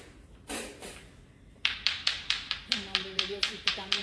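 Two small stones tapped together in a quick, even rhythm of about five sharp clicks a second, starting about halfway through, with a woman humming a steady note over them from near the three-second mark. Two short hissing blows come first.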